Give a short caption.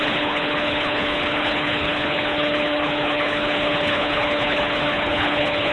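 RC airplane's motor and propeller running at a steady throttle, heard up close from the plane's onboard camera as an unchanging drone over dense rushing air.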